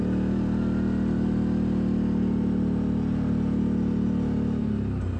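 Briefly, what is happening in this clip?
CFMoto CForce 1000 ATV's V-twin engine running through an Akrapovic exhaust at steady revs while riding. The engine note shifts a few times.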